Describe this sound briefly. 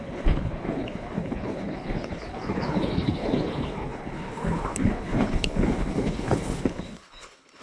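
Inflatable paddleboard being dragged over grass with the camera mounted on it.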